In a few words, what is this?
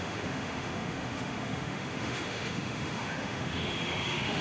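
traffic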